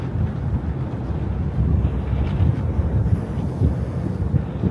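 Wind buffeting the camera microphone over steady city street traffic noise, a continuous low rumble.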